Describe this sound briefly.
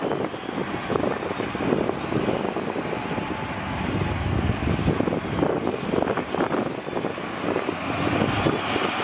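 Heavy diesel earthmoving machinery running steadily under load.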